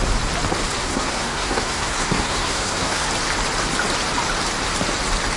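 Steady rain falling, with scattered drops ticking on nearby surfaces.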